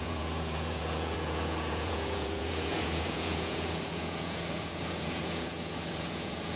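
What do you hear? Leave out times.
Cessna 172 Skyhawk's four-cylinder piston engine and propeller droning steadily in cruise, heard from inside the cabin.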